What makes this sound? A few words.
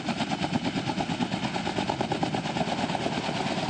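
helicopter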